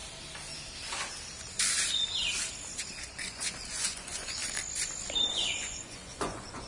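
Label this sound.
bird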